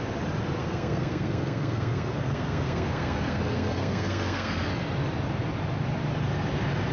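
Busy street traffic: motorbikes, scooters and cars running past in a steady stream, with one vehicle passing close about four seconds in as the loudest moment.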